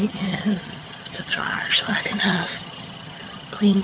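A woman talking softly in a low, hushed voice, in two short phrases; nothing but speech.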